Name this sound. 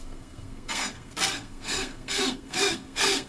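file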